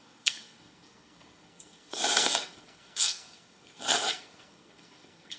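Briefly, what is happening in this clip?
Close-up eating sounds: noodles being slurped and chewed in about six short, noisy bursts.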